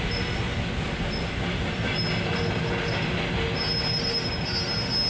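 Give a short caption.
Suburban train running on the rails, heard from inside its rear vestibule: a steady rumble of wheels on track.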